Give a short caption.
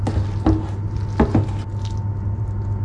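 Roasted potatoes being handled off a parchment-lined baking tray.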